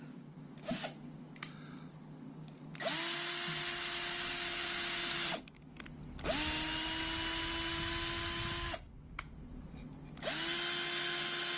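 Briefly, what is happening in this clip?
Cordless drill spinning a small brush in the threaded bolt holes of an engine block, cleaning grease out of them after an acetone soak.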